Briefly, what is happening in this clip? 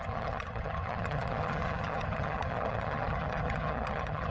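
A car driving on a rain-soaked road in heavy rain: a steady hiss of tyres and spray over a low road rumble, with many sharp clicks of raindrops striking the camera.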